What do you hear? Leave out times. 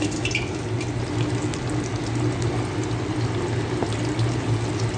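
Semolina-coated fish deep-frying in hot oil in a wok: a steady sizzle with scattered crackles and pops over a low hum.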